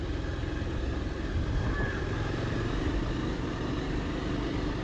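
Motorcycle engine running steadily while riding over a rough dirt road, heard from the rider's onboard microphone.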